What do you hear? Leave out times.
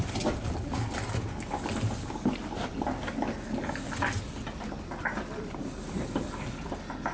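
Green tree monitor eating a mouse: irregular soft clicks, crunches and scratches as it works the prey down its throat.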